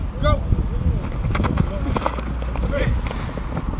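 Players' short shouts and calls across an open field, with a low wind rumble on the microphone and a few sharp clicks in the middle.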